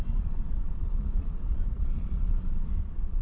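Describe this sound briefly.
Steady engine and road rumble inside a moving car's cabin.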